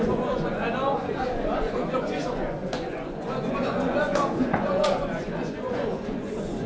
Marché Central Rissani, Marokko - Marché Central Rissani
People chatting on the market in Rissani. Zoom H4
Sijilmassa, Morocco, March 2019